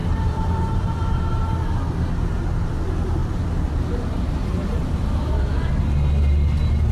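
Indoor room noise: a steady low rumble with faint voices in the background.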